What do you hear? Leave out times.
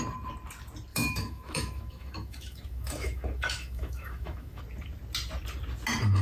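Metal spoons and chopsticks clinking against bowls while eating: scattered sharp clinks, a few of them with a short metallic ring.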